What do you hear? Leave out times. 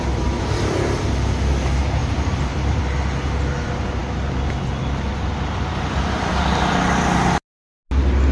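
Road traffic from cars and auto-rickshaws passing on a city street, a steady low rumble of engines and tyres.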